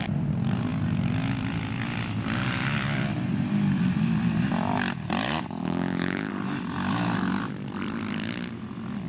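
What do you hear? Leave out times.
Several racing quad bikes (ATVs) revving hard on a dirt motocross track, their engine pitch repeatedly rising and falling as they accelerate and back off.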